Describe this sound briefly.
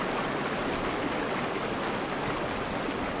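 Shallow rocky mountain stream running over stones.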